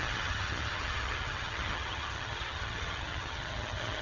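Whitewater rapids rushing steadily around a rafting boat, an even hiss of churning water over a low rumble.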